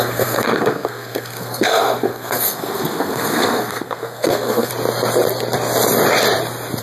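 Close rustling and crackling with scattered sharp knocks: handling noise as the camera is moved and rubbed against clothing.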